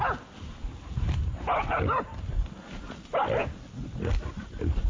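Hunting dogs barking at a wild boar: one bark, then short bunches of barks about two seconds in and again about three and a half seconds in.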